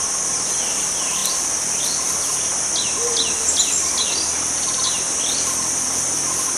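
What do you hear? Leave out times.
Steady high-pitched drone of an insect chorus in dry forest.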